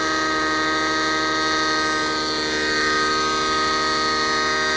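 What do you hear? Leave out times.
JR Vibe 55 RC helicopter's O.S. nitro glow engine and rotor head spooling up from idle.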